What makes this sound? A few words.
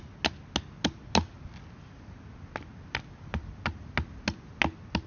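hatchet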